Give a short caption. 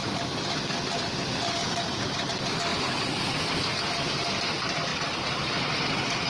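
KS Combine harvester running steadily, engine and unloading auger working as grain pours from the spout into a trailer.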